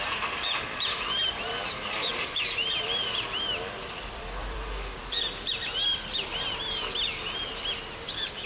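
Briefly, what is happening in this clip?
A flock of small seed-eating birds chirping, many short high chirps overlapping in busy bursts with a few quieter gaps.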